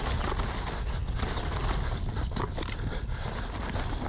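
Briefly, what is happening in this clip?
Downhill mountain bike (Cube Two15) racing down a rough, dry dirt track: continuous rattling and knocking of the chain, suspension and frame over roots and stones, with tyre noise on loose ground.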